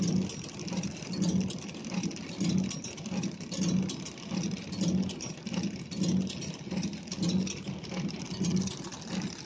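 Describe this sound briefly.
Horizontal flow-wrapping packaging machine running steadily.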